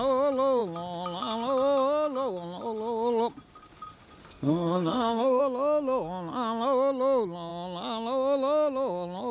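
A man's voice joiking, the Sami chant style, in long wavering held notes with no accompaniment. There are two phrases, with a short pause about three and a half seconds in, and it stops shortly before the end.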